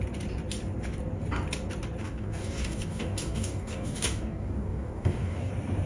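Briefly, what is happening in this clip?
Scattered light clicks and rustles of fingers picking chopped almonds from a ceramic bowl and dropping them onto cookie dough on parchment paper, over a low steady hum.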